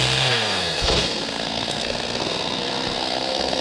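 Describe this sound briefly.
Two-stroke chainsaw cutting into a birch, its engine running at high revs and dropping back toward idle several times before climbing again.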